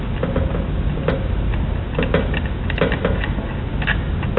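Rosin-core 60/40 solder melting onto a twisted copper wire splice under a hot soldering iron tip, the flux crackling and spitting in faint, irregular little ticks, with a steady low hum underneath.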